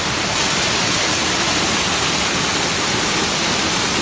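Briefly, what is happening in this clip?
Stream water rushing steadily close by, as in a small cascade, a constant, even sound of running water.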